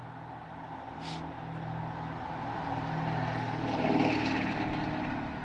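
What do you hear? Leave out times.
A distant engine passing by.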